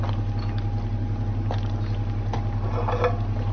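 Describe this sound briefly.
A pot of green beans boiling in water, with faint bubbling and a few small clicks over a steady low hum.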